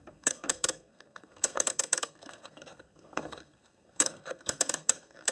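Mechanical program timer of a washer-dryer control panel being turned by hand, clicking through its positions in several quick runs of clicks.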